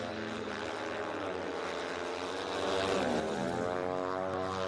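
Several single-cylinder speedway motorcycle engines running hard at high revs as the bikes race on the dirt oval. Their pitch swoops down and back up about halfway through.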